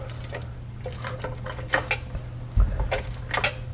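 Scattered light metallic clicks and clinks, with one duller knock about three seconds in, as a Ford 9-inch rear axle housing is tilted on its supports to raise the pinion angle. A low steady hum runs underneath.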